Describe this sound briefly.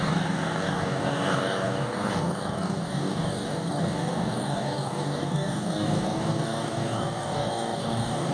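Mercury 4 hp outboard motor running in a water test barrel.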